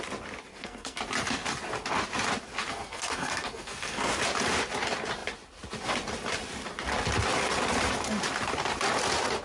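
Cardboard shipping box being opened and handled: packing tape ripping, and cardboard and packing paper rustling and scraping in a run of short rips and rustles.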